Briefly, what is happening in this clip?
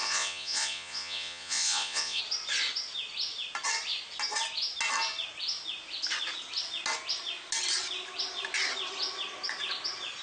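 Fish curry sizzling in a metal karahi.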